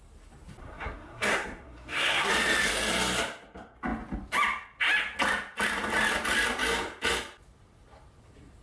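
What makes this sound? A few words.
cordless drill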